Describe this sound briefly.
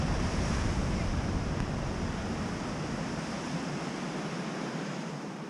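Ocean surf breaking below rocky cliffs, a steady rushing wash, with wind buffeting the microphone.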